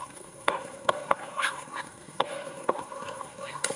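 Metal spoon stirring melted white chocolate in a stainless steel bowl, knocking against the sides in irregular sharp clicks over a faint steady hum.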